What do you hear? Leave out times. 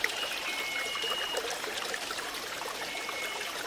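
Shallow rocky stream running over small cascades, a steady rush of water. A few short, faint bird calls come and go through it.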